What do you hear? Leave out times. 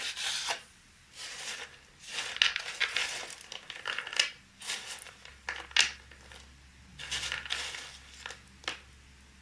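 A knife cutting through king prawns.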